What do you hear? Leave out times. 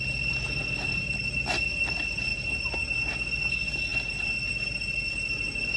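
Steady insect drone, one unbroken high-pitched tone, with a few short crackles of dry leaves.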